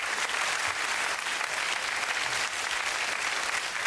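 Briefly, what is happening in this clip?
Studio audience applauding: dense, steady clapping from many hands.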